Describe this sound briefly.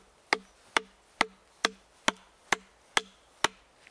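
Hatchet chopping bark and chips off a felled log.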